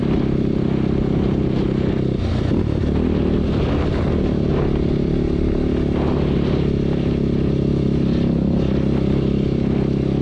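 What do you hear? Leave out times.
Engine running steadily.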